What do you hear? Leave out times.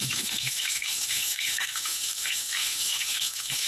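Flour-coated eggplant rolls frying in hot oil: a steady sizzle full of fine crackling and popping.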